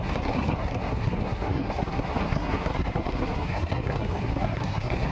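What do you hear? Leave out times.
Steady wind rush and road noise from a motorcycle cruising at highway speed, with no letup.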